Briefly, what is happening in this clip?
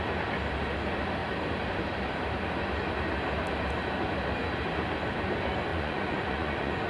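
Union Pacific coal train's cars rolling past: a steady, unbroken noise of steel wheels on rail.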